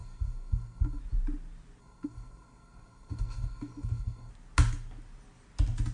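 Typing on a computer keyboard: scattered keystrokes and soft thuds, with one sharper click about five seconds in.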